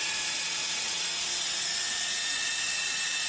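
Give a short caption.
Radio-controlled model helicopter in flight, heard from inside its fuselage: its motor and drivetrain give a high steady whine over a loud rush of rotor noise.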